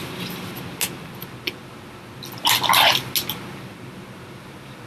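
A trading card being slid into a plastic protective sleeve: faint plastic rustling, with a sharp click about a second in and a short rustle at about three seconds.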